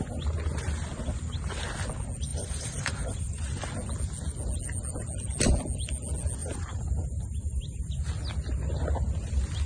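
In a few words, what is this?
footsteps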